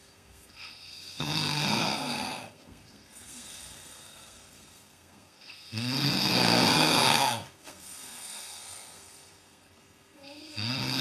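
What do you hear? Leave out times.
A sleeping man snoring heavily.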